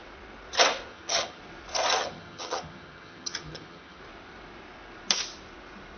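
Small metal parts clinking and knocking as they are handled and set down: a cluster of sharp clinks in the first three seconds and one last loud clink about five seconds in.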